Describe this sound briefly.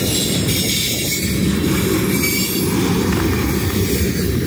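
Canadian Pacific freight train's locomotive horn sounding a short blast.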